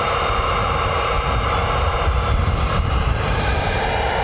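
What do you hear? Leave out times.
Whine and drone of electric drive motors and hydraulic pumps on 1/14-scale RC construction machines running, over a steady low rumble. Several high whining tones shift up and down in pitch as the motors change speed.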